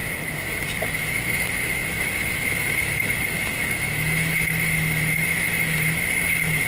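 Engine of a Jeep Wrangler crawling slowly over boulders, a low steady drone that swells under more throttle about three and a half seconds in and eases off near the end. A faint steady high whine runs under it, with a few light knocks.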